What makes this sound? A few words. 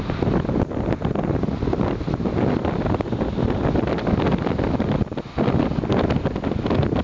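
wind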